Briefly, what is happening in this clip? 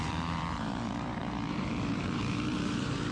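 Small single-cylinder mini bike engines running under way, a steady engine note whose pitch shifts as the throttle changes.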